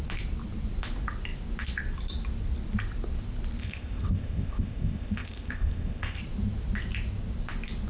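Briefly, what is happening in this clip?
Close-up ASMR lens licking: tongue and lips working wetly on a camera lens, giving many irregular wet clicks and smacks over a low rumble.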